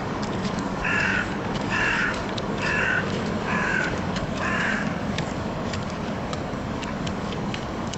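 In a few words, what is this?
crow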